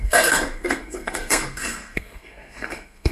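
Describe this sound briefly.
Crinkling and rustling of a foil-faced bubble-insulation pot cozy being fitted over a saucepan. It comes in several short bursts.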